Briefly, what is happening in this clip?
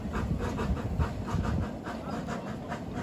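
A 2 ft narrow-gauge steam locomotive hauling carriages past at low speed, with steam noise and the rapid, regular clicking of the train running along the track.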